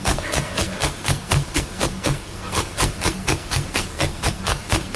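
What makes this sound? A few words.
felting needle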